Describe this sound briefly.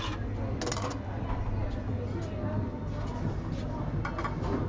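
Metal tongs clinking and scraping against a stainless steel frying pan as pasta in sauce is tossed.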